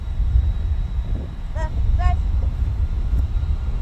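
Wind rumbling on an outdoor microphone. About two seconds in there are two short, high pitched calls in quick succession.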